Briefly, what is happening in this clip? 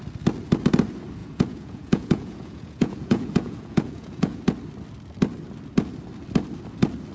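Fireworks crackling and popping.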